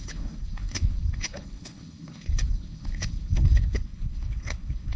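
Campfire crackling, with irregular sharp pops over a low rumble.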